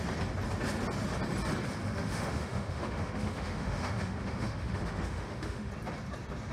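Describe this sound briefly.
Freight train's tank cars and covered hoppers rolling past, steel wheels clicking over rail joints in a steady clatter.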